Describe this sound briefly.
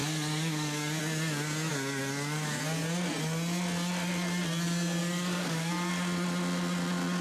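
Dirt bike engine held at high revs, one steady high-pitched note, with the bike stuck on a steep climb of loose rock.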